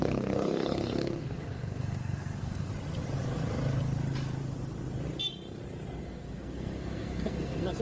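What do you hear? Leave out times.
Motor scooter's engine running at low road speed, with road and wind noise from the ride.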